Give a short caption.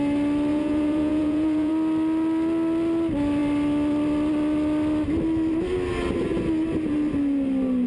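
A Legends race car's Yamaha motorcycle-derived four-cylinder engine under race throttle, heard loud from inside the cockpit. Its pitch climbs and falls as the driver works through the track, jumping abruptly several times.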